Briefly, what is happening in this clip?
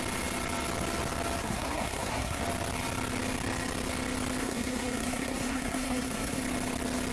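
Loud, steady helicopter cabin noise: the engine and rotor running, with a constant hum under a wide rushing noise.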